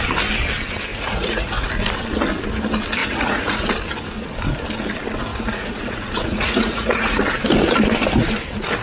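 Mountain bike tyres rolling over dry fallen leaves on a dirt trail: a continuous crunching rustle with scattered crackles, and a louder rough patch about seven and a half seconds in.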